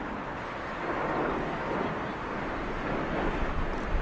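Jet airliner engine noise: a steady, dense rush that grows louder over the last couple of seconds, with a low rumble underneath.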